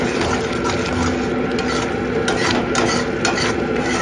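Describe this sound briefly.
Frying masala gravy being stirred in a pan, the oil sizzling, with scraping and a few sharp clinks against the pan. The oil has already separated from the masala. A steady hum runs underneath.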